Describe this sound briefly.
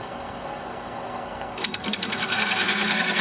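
Wood lathe spinning a live oak bowl while a hand-held turning tool cuts into the hard wood, chips flying.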